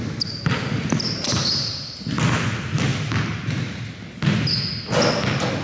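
Basketball dribbled on a hardwood gym floor, with a few short high-pitched squeaks of sneakers on the court, about half a second in, around one and a half seconds in and again near the end.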